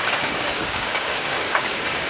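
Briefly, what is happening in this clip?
Heavy rain mixed with hail pouring down: a steady, dense hiss peppered with small sharp ticks of hailstones striking.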